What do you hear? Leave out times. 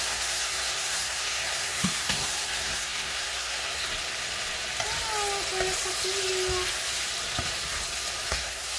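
Sliced bitter melon (ampalaya) sautéing in hot oil in a pan: a steady sizzle, with the spatula clicking and scraping against the pan as it is stirred.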